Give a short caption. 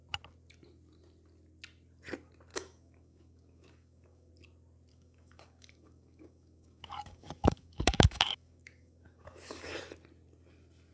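Close-up eating sounds of wheat fufu and okra soup with fish, eaten by hand: scattered wet mouth clicks and chewing.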